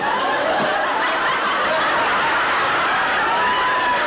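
Sitcom studio audience laughing, many voices at once, loud and sustained.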